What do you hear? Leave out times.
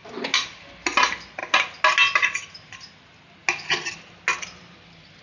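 Steel spoon scraping and knocking against a steel bowl as thick mashed banana mixture is scraped out into a frying pan. It begins with soft scraping.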